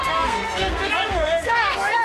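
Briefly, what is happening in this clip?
Several voices calling out and talking over one another at once, a steady chatter of people shouting to someone posing for photographs.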